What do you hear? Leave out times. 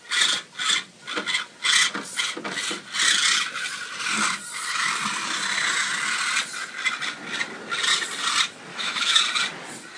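A micro RC rock crawler's small electric motor and gears buzz in stop-start bursts and a few longer runs as the throttle is worked, with its tyres scrabbling over the hard plastic bodies of other RC trucks.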